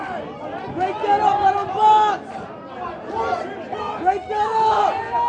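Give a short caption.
A crowd of fight spectators and cornermen shouting and cheering, many voices overlapping over steady crowd chatter.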